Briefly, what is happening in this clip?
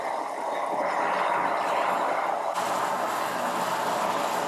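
Molten sugar caramel in a steel saucepan sizzling and spattering hard as cold water is poured in and stirred with a wooden spoon, throwing up steam.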